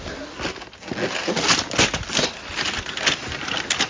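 Cardboard crinkling and tearing as an advent calendar door is pushed open: a run of short rustles and clicks, with one sharp crack about halfway through.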